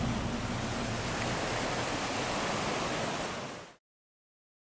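Sea surf washing onto a rocky shore: a steady rush of breaking waves that fades and stops about four seconds in.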